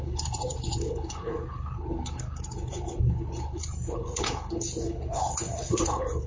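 Scattered small clicks and taps of pliers working a metal pin in a car side-mirror's plastic pivot mechanism held in a C-clamp, with a few sharper clicks, over a low steady hum.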